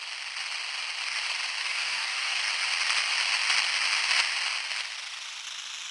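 Crackling, hissing noise texture from the Spitfire Audio LABS Opia software instrument's "Locusts" preset, like a swarm of insects. It has no clear pitch, swells for about four seconds and then eases off.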